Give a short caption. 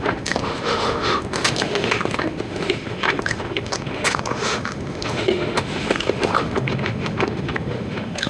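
Close-miked chewing and mouth sounds of a person eating rice and curry by hand: irregular wet smacks and sharp clicks.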